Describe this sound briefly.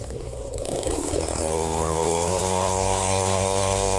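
Petrol-powered earth auger boring a planting hole in very tight soil.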